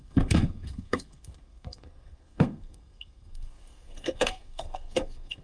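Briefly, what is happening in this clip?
Hand wire crimper clicking and snapping as ring terminals are crimped onto wires.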